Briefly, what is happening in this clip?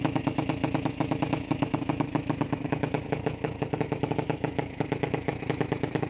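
Drag-built underbone motorcycle's four-stroke single with open carburettor and racing exhaust running steadily at idle, a loud, fast even string of exhaust pulses.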